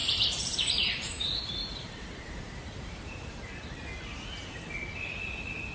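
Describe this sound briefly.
A songbird singing.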